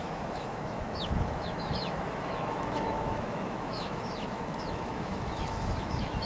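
Birds chirping: short, high, falling chirps, a few at a time throughout, over a steady low outdoor rumble.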